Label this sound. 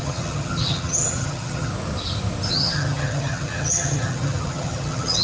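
bird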